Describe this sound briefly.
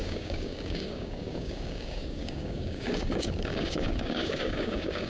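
Wind buffeting an action-camera microphone as a low rumble, with scattered clicks and knocks from handling and snowboard gear.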